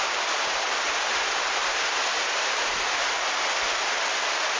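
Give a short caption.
Heavy rain falling steadily on trees, leaves and wet garden ground: a dense, constant hiss with no let-up.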